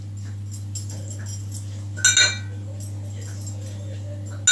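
A pastry brush clinking against a small glass of milk as it is dipped: a quick double clink about two seconds in and a single clink near the end, each ringing briefly.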